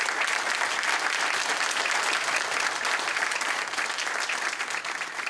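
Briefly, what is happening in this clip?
Audience applauding.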